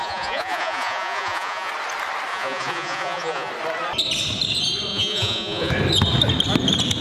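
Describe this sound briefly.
Basketball game sound in a gym: a ball bouncing on the court amid voices.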